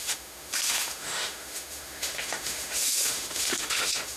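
Small clear plastic zip-top bags of glitter crinkling and rustling in a few short bursts as they are handled and laid out on a table, over a faint low hum.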